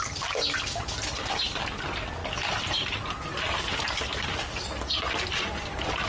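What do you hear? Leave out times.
Water in a small inflatable paddling pool splashing and trickling as a child scoops and pours it with a plastic scoop: irregular splashes and drips.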